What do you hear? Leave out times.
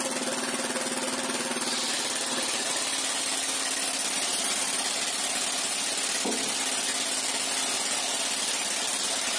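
Engine-driven circular sawmill running: the engine drones steadily while the large circular blade rips a timber beam.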